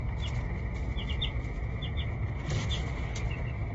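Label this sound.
chick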